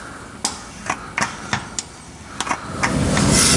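A few scattered sharp clicks and light knocks from the gear-oil pump's clear fill hose being handled at the differential's fill hole, followed by a short hiss near the end.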